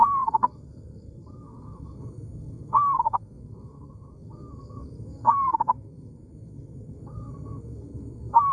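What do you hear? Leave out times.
Zebra doves (perkutut) cooing.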